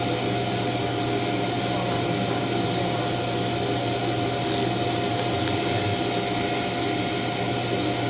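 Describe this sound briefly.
Steady whirring hiss of running lab machinery, with a constant mid-pitched tone and a low hum underneath and a few faint ticks.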